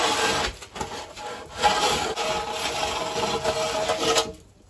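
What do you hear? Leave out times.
Hand plane skip-planing a rough-sawn timber rail: a few shaving strokes along the board.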